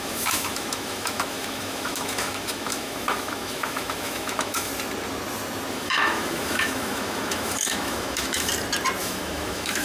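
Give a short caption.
Scattered clicks, taps and scrapes of small plastic and metal parts as a laptop cooling pad's fan is worked apart with a small screwdriver.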